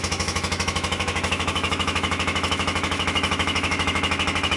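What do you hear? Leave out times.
Engine running steadily with a fast, even pulse.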